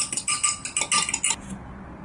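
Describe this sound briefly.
Kitchen knife tapping quickly on a plastic cutting board as garlic is chopped.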